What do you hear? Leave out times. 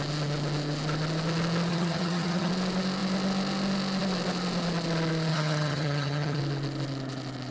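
Kawasaki ZX-10R's inline-four engine heard from an onboard camera on the bike, revs climbing under throttle and dropping off again several times as it laps the track.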